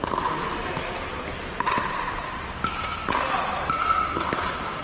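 Pickleball paddles striking a plastic pickleball: several sharp, hollow pops at irregular intervals about a second apart.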